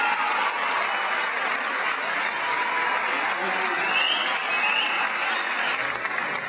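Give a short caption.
Audience applause: steady, dense clapping from many people that slowly eases off.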